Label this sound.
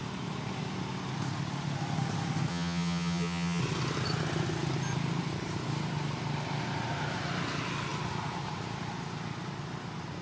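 vehicle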